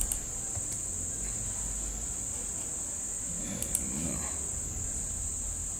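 A steady, unbroken high-pitched whine, with a few faint short clicks.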